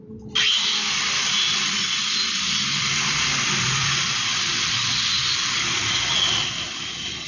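Electric angle grinder cutting into ceramic wall tile, starting suddenly about half a second in and running steadily with a high, harsh whine. Near the end it eases off and begins to wind down.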